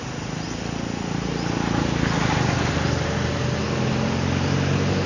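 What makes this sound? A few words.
vehicle engine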